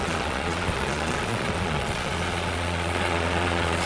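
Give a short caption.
UD Trucks Quon diesel tractor idling with a steady low rumble.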